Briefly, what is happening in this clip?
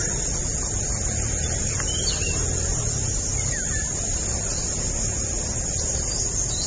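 Steady high-pitched insect chorus, with short bird chirps now and then.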